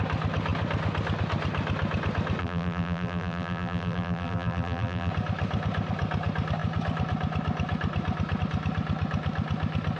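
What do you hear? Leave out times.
Kubota RD 85 single-cylinder diesel engine on a two-wheel walking tractor, running steadily as the tractor works through flooded paddy mud, its firing beats fast and even.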